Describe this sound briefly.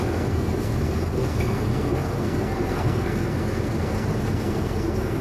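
Rail vehicle's engine running steadily as it rolls along the track, with a continuous low rumble and a steady hum.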